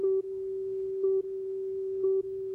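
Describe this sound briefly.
Videotape leader tones.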